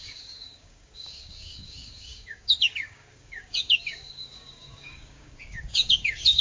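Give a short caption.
Oriental magpie-robin (kacer) singing: repeated bursts of rapid, sharp, high whistled and chattering notes, in the fast stuttering 'konslet' style.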